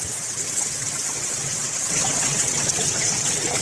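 Shallow river running steadily over stones, a continuous rush of water that swells slightly about halfway through.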